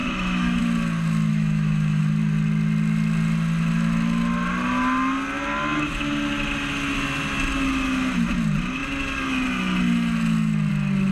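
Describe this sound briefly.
Yamaha R6 (5EB) 600 cc inline-four engine at speed, heard from the bike itself, its note rising and falling as the revs climb and drop.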